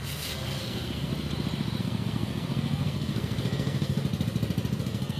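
Vehicle engine running at low speed, a steady low pulsing drone that grows a little louder after about two seconds.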